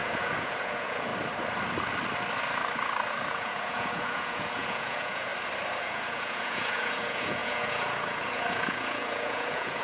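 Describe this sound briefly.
Airbus Helicopters H155 (Eurocopter EC155 B1) with twin Turbomeca Arriel 2C2 turboshafts, running with a steady high turbine whine over rotor noise.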